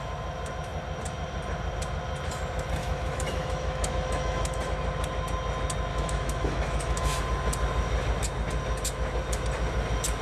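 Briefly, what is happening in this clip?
Norfolk Southern diesel locomotives running past at speed hauling freight cars: a steady engine drone with a thin high whine and wheels clicking over the rail joints, getting a little louder as the locomotives come by.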